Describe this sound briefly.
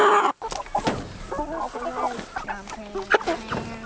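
White meat chickens clucking and squawking while they are being caught in their coop, with rustling and knocks from the handling.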